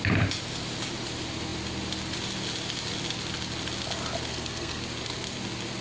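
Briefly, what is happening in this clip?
A frying pan is knocked and set down on a glass-top hob.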